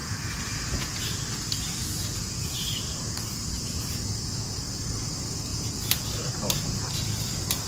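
Steady high insect chorus, a continuous drone, over a low outdoor rumble, with a few light clicks in the last couple of seconds.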